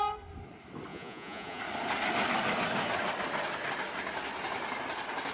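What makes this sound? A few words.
rain and train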